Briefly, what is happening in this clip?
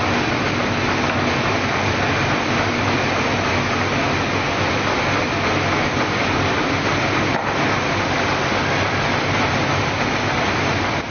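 Automatic 08B roller-chain production line running: a steady, dense metallic clatter of the machines and of steel roller chain running through them.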